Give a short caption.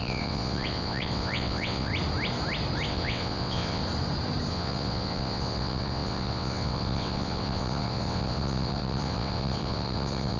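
Dawn outdoor ambience: a steady high-pitched insect drone with a low rumble underneath.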